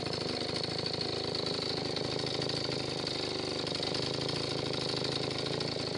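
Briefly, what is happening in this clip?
Vintage J.A.P. stationary engine running steadily, driving its water pump.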